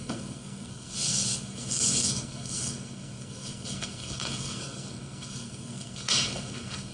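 A sheet of paper being folded into a paper airplane by hand: two brief swishes of hands sliding along the paper about a second in, soft rustles and ticks, and one sharp snap about six seconds in, over a faint low hum.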